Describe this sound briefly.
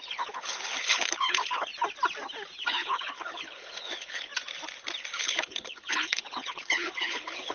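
A flock of chickens clucking continuously while pecking at scattered corn.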